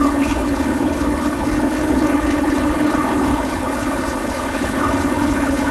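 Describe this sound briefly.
Air-raid sirens and vehicle horns sounding together in one long, steady, slightly wavering tone: the signal for the nationwide three minutes of silence in mourning for the earthquake dead.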